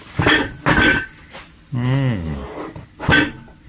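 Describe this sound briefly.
A cardboard eyepiece box and its bubble-wrap packaging being handled on a tabletop.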